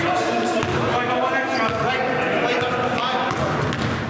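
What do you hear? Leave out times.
A basketball being dribbled on a gym floor, bouncing again and again, with sneakers squeaking as players cut on the court.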